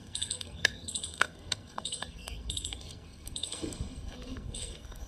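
Birds chirping in short, repeated calls, with a few sharp clicks about half a second in.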